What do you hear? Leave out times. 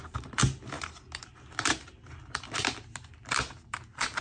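Punched plastic envelopes being pressed onto the plastic discs of a disc-bound planner.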